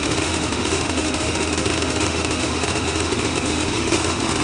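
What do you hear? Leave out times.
Supercharged 511-cubic-inch big-block Chevy V8 in a drag-racing Corvette, idling steadily and loudly.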